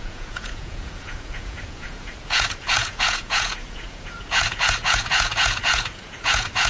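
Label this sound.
airsoft gun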